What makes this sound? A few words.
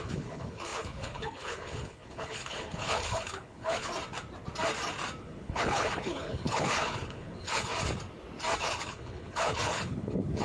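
trampoline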